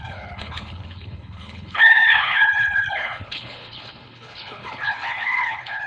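Roosters crowing: one loud crow about one and a half seconds in, lasting over a second, and fainter crowing near the end.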